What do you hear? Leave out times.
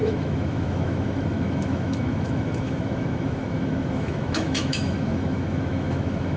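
Steady room hum and hiss with a constant low drone.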